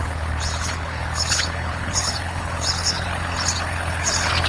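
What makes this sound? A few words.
engine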